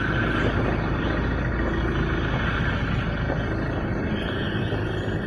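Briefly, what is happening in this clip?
Electric-motor-driven truck tyre sidewall cutter running steadily, turning the radial tyre on its rollers while the blade cuts through the rubber sidewall.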